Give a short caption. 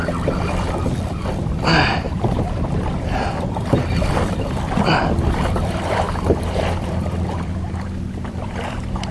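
Water slapping against the hull of a plastic fishing kayak as a hooked shark tows it, over a steady low hum.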